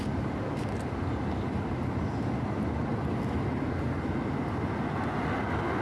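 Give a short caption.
Steady road traffic: cars and vans passing close by, with a constant wash of tyre and engine noise.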